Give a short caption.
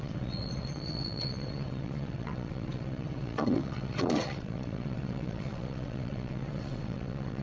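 Blocks of ice set down heavily on a wooden boat deck.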